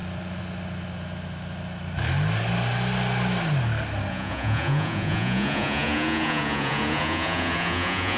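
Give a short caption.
Lada Niva 4x4's engine revving up and down as it is driven over rough off-road ground.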